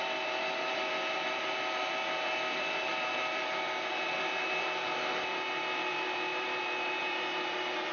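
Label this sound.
meat grinder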